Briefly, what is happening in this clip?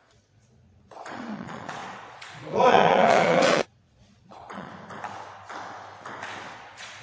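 Table tennis rallies: the celluloid-type ball clicks off paddles and bounces on the table in quick runs, with short breaks between points.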